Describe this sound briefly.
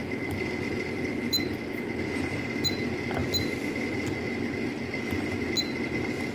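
Control board of a spot welding kit beeping as its buttons are pressed: about a dozen short high beeps at irregular intervals while the settings are stepped through. A faint steady high whine runs underneath.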